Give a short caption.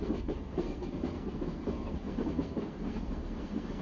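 Narrow-gauge train hauled by the HG 3/4 steam locomotive BFD 9, heard from a carriage window as it climbs the pass: the steady rumble and clatter of the coaches running over the track.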